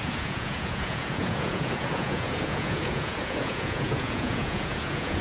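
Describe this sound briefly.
Heavy rain falling steadily on a sheet-metal roof, with several low rolls of thunder rumbling through it.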